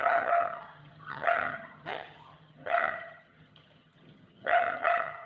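A dog barking, several short barks in an irregular series.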